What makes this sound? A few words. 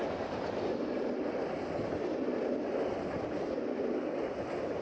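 freight train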